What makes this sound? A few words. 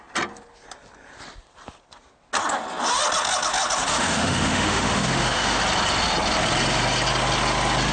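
sawmill engine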